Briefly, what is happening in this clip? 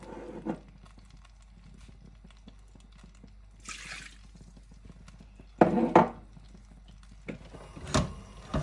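A wooden spoon knocking and scraping against a plastic food processor bowl.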